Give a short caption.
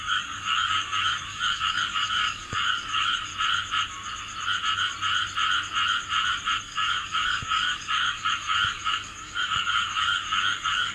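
Frog calling from a shallow pond.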